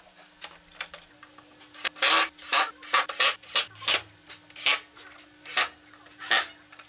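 A cordless drill run in short trigger bursts into the pine sled base, each burst a brief scraping rasp, about one or two a second, starting about one and a half seconds in.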